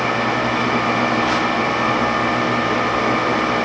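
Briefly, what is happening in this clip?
Steady machine hum holding several constant tones.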